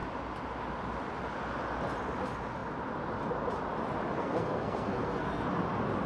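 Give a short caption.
Busy city street traffic: cars and a coach bus passing close, mixed with a ČKD Tatra K2 articulated tram running along the tracks.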